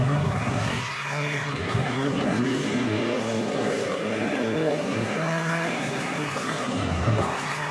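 Mega truck's engine at full throttle on a dirt race course. The revs climb, dip sharply twice about one and a half to two and a half seconds in, and hold high and steady for a few seconds. Near the end they fall away and climb again.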